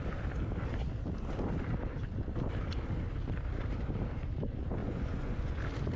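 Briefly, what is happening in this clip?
Wind buffeting the microphone of a camera on a mountain bike riding fast downhill, over a steady rumble of knobby tyres rolling on a dirt-and-gravel trail, with frequent short knocks and rattles from the bike over bumps.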